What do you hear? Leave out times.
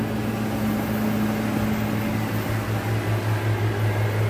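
Steady low mechanical hum, like a motor or fan running, holding one low pitch without a break.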